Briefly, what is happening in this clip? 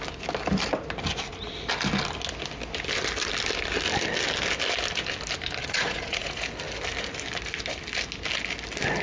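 Clear plastic parts bag crinkling and rustling in the hands as it is opened and a small rubber part is taken out, an irregular patter of small crackles.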